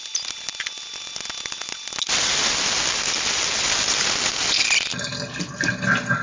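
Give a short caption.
Squeaky rubbing and small clicks as wet paintbrush bristles are worked by hand in a stainless steel sink.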